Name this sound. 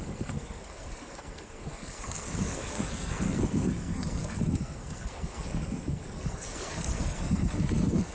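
sea waves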